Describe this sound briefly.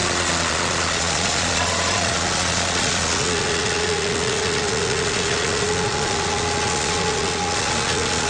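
Skid steer loader's engine running steadily under way, with a constant whine above the engine note.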